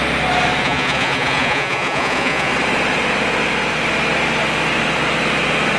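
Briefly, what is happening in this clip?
Tata LPT 1109 truck's 3.3-litre diesel engine idling steadily while a DPF idle regeneration is run from diagnostic software.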